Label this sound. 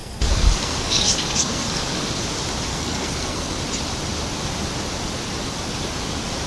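trail camera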